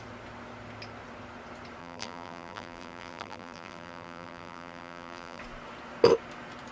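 Two kittens play-fighting on carpet: faint scattered scuffs and ticks over a steady low hum, with one short, loud thump-like sound about two-thirds of the way through.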